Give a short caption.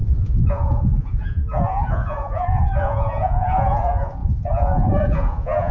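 A pack of rabbit dogs baying together in runs while trailing a rabbit's scent.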